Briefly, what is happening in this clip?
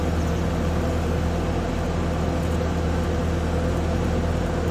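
Bobcat A300 skid-steer loader's diesel engine running steadily while its hydraulic auger drive screws a steel screw pile into the ground. A constant, even hum that holds the same pitch throughout.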